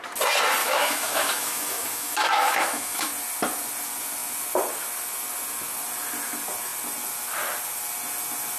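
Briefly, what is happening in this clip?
A stainless-steel lid clatters as it is set onto an ultrasonic parts cleaner's tank, with a couple of lighter clicks after.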